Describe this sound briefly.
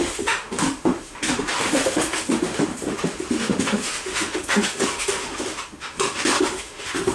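A boxer and a pit bull puppy playing together: dog play noises, with irregular short clicks and knocks.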